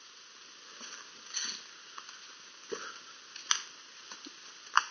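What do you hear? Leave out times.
Footsteps on a dirt forest path.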